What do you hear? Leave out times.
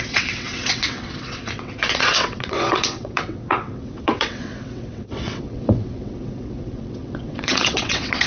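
Thin plastic water bottle crinkling and crackling as it is squeezed and handled, in two spells with a short pause between them.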